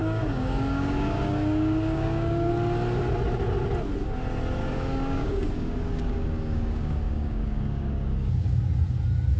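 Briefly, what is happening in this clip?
Turbocharged 2JZ-GTE inline-six in a Holden VH Commodore wagon, heard inside the cabin.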